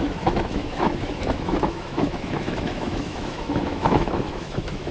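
Mountain bike rolling fast down a rough trail, its chain, frame and tyres rattling and clattering irregularly over rocks and roots, over a continuous low rumble.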